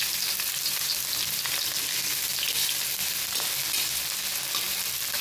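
Chopped onion sizzling in hot oil in a metal pan as it is stirred with a spoon. Steady frying hiss with occasional sharp clicks and crackles, the loudest about three and a half seconds in.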